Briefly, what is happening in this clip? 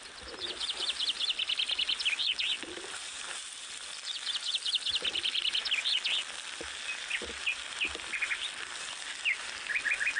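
Outdoor animal calls.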